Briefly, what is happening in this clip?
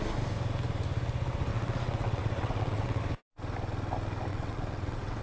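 KTM 390 Duke's single-cylinder engine running steadily as the motorcycle rides along. The sound is a continuous low drone with a faint steady whine, broken by two brief dropouts.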